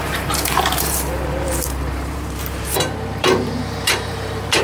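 Steel lifting chain and heavy steel parts clinking and knocking, three sharp knocks in the second half, over a steady low machinery rumble that drops a step about two and a half seconds in.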